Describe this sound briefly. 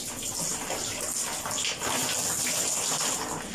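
Water poured from a plastic bowl over long hair, splashing and streaming down in uneven pours.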